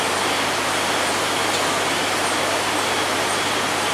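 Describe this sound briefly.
A steady, even rushing hiss of outdoor ambience.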